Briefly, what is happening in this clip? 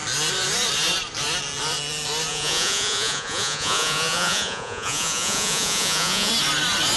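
Several radio-controlled buggies racing on sand, their small engines buzzing and revving up and down in pitch, overlapping, with short dips as they let off.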